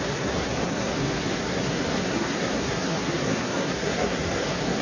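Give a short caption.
Waterfall rushing: a loud, steady noise of water pouring over rocks into a pool.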